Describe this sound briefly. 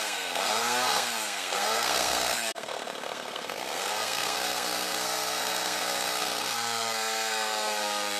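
Homelite C7 80cc two-stroke chainsaw engine running on a dynamometer: blipped up and down a few times.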